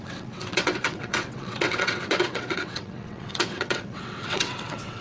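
Self-service coffee vending machine: a series of sharp metallic clicks and clinks, about seven in all, spread irregularly over a few seconds above a steady low hum.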